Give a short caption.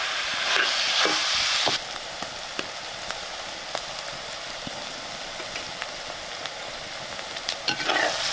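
Food sizzling in hot oil in a pan while a spoon or ladle stirs it, with repeated scraping strokes against the pan.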